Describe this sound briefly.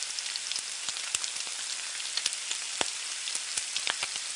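An egg frying in a pan: a steady sizzle with frequent small crackles and pops throughout.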